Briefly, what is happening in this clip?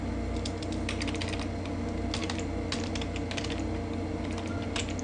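Computer keyboard being typed on: irregular clicking keystrokes, some in quick runs and some spaced apart, over a steady low background hum.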